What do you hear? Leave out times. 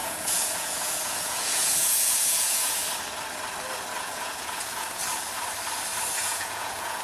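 BR 50 steam locomotive moving slowly with a steady hiss of steam over a steady hum.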